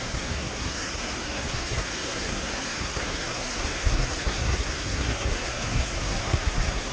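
Mountain beck rushing over rocks and small cascades, a steady hiss of water, with a few low bumps now and then.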